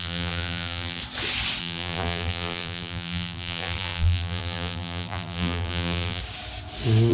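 Repeated rubbing and scrubbing strokes of a tool against a surface, a steady rasping hiss. A short hum of a man's voice comes in near the end.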